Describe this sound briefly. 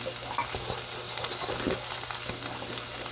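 Chicken skewers (yakitori) sizzling as they cook, a dense, even crackle of tiny pops.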